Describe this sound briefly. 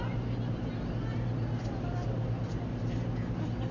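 Steady low drone of the ferry Coho's engines heard from the deck, with faint voices above it.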